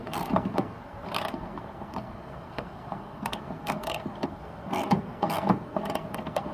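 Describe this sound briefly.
Irregular small metallic clicks and ticks from hand work on a car wing mirror's adjustment fitting with a small socket wrench, coming in short clusters.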